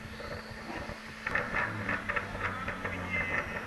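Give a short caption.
Noise on a cargo ship's deck in a rough sea.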